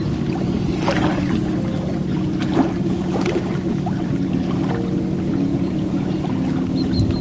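Lake water lapping and trickling at the shore over a steady low motor hum from a boat, with a few short knocks.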